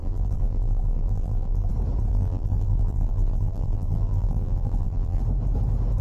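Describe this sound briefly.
The CAV GT40 replica's V8 engine idling.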